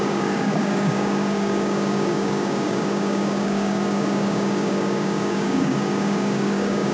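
Steady low electrical hum with a few fainter steady tones above it: mains hum in the recording's background.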